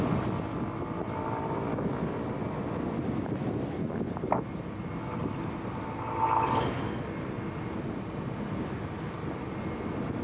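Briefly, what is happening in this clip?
Motorbike engine running steadily at highway cruising speed, heard from the rider's position.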